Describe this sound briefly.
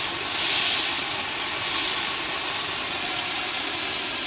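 Gas preheating torch burning with a steady, loud hiss as it heats the rail ends in the sand mould before an aluminothermic (thermite) rail weld, the preheat stage that brings the rail ends to around 750 °C.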